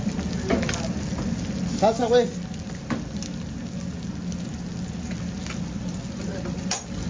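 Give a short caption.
Meat and vegetables sizzling steadily on a flat-top griddle, with a steady low hum under it and scattered sharp clicks of metal spatulas.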